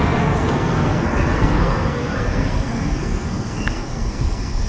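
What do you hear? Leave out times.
A vehicle passing by and moving away.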